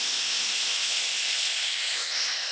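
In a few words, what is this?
oil evacuator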